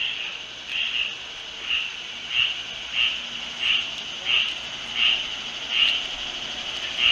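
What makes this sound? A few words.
animal call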